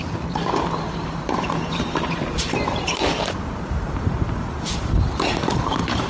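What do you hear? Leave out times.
Sharp, irregular knocks of a tennis ball bouncing on a hard court and being struck by rackets, with footsteps and distant voices.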